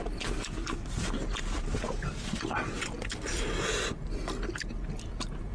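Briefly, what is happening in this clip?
Close-up eating sounds: slurping wide flat noodles and chewing with wet mouth clicks and smacks, in several louder bursts.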